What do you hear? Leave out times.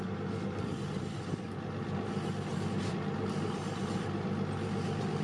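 Boat engine running steadily, a low, even hum.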